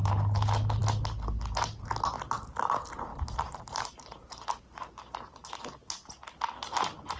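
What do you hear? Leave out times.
Siberian husky puppy eating dry kibble from a plastic bowl.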